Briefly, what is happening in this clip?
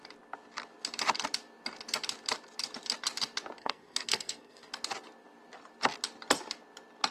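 Pizza slicer wheel pressed and rolled back and forth over onion on a cutting board, mincing it.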